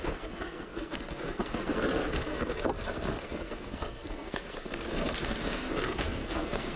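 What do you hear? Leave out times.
Mountain bike clattering continuously down a rough, muddy, stony trail, heard close up from the rider's own bike: tyres over stones and roots with a rapid rattle of the chain and frame.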